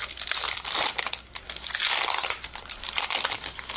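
Crinkling and tearing of a 1996 Score baseball card pack's wrapper as it is pulled open by hand. The crackling rustle is loudest about two seconds in and stops near the end.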